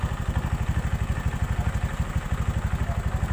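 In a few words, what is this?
scooter engine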